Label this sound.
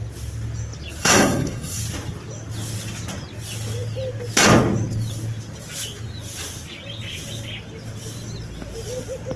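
bang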